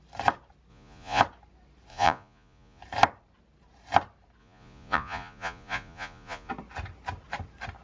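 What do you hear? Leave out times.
Chef's knife cutting on a wooden cutting board.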